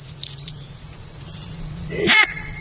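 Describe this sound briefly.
Double-reed polycarbonate duck call blown in quacks.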